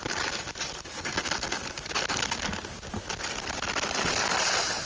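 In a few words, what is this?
plastic packet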